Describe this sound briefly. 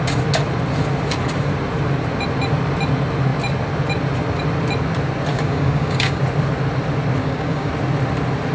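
Office fax machine being worked by hand.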